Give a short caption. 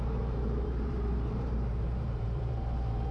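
Belarus MTZ tractor's diesel engine running steadily under load as it pulls a field cultivator, heard from inside the cab. The engine has had its fuel delivery turned up to about 78 hp and runs smoothly.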